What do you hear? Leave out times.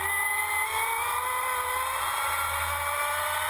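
Formula Student race car's motor heard on board while lapping, its pitch climbing under acceleration and falling off into each corner, several times over, above a steady low rumble.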